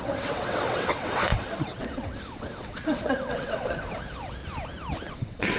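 Emergency-vehicle siren in a fast yelp, quick rising-and-falling sweeps several times a second, which stops shortly before the end. A single sharp bang cuts through it about a second in.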